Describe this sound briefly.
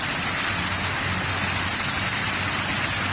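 Heavy rain falling steadily, with the low hum of cars driving through the flooded road.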